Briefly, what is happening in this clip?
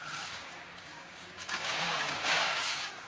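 Steel trowel scraping and spreading cement plaster across a wall.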